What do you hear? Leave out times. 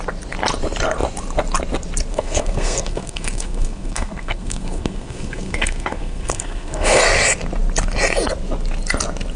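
Close-miked biting and chewing of mantis shrimp, with crunching and many irregular sharp clicks.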